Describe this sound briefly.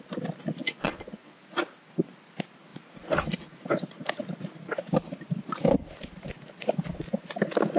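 Hands taking apart an Ender 5 3D printer's fan shroud and part-cooling fans from the hotend: scattered sharp clicks and taps with bursts of rustling as plastic parts, screws and wires are handled.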